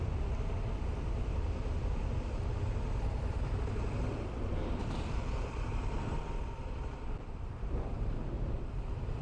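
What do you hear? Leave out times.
Honda Africa Twin 1100's parallel-twin engine running steadily at low road speed as the motorcycle rolls along, with most of its sound in the low range.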